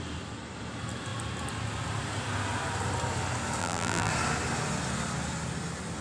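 A road vehicle's engine running and passing by, its noise swelling to a peak a little past the middle and then easing off.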